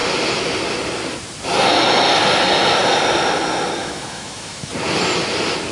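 A woman's slow, deep breathing: three long breaths, the middle one about two and a half seconds long and the loudest, with short quiet gaps between them.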